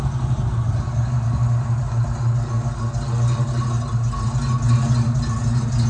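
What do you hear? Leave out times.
Ford 351 Cleveland V8 running at low revs through dual Flowmaster Super 44 mufflers: a steady, deep exhaust rumble that grows gradually louder as the car comes close, ending right behind the tailpipes.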